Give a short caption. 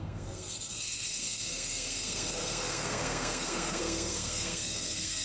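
Gas brazing torch flame hissing steadily while heating a copper pipe joint.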